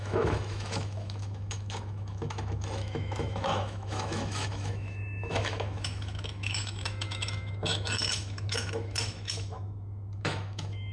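Metal parts of a chrome kitchen mixer tap and its braided steel flexible hoses clinking and knocking irregularly as they are handled, fitted and fed through the tap's base: a run of sharp clinks, each with a brief metallic ring.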